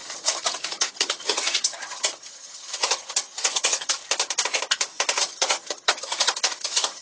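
Fishing reels clicking rapidly and unevenly as several hooked albacore tuna are fought, with a short lull about two and a half seconds in.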